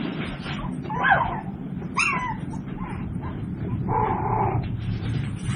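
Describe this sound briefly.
Tiny toy poodle puppy whimpering.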